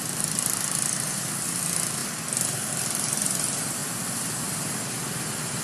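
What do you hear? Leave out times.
Steady outdoor background noise, a low rumble under a hiss.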